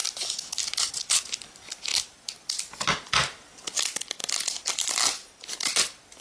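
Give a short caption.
Foil Pokémon card booster pack wrapper crinkling and tearing as it is handled and torn open by hand, a run of irregular sharp crackles.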